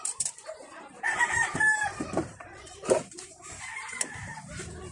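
A rooster crowing once, about a second in, with a few sharp clicks and knocks around it.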